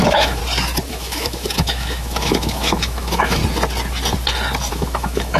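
Light, scattered clicks and scrapes of a plastic supply-line coupling nut being hand-threaded onto the plastic shank of a toilet fill valve beneath the tank.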